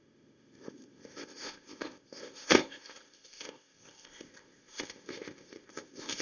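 A small cardboard box being opened by hand: the flap and the paper insert scrape and rustle in short irregular bursts. A single sharp snap about halfway through is the loudest sound.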